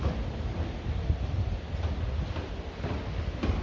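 Low, fluctuating rumble of wind-like handling noise on a handheld camera's microphone as it is carried around a parked car, with a couple of faint knocks.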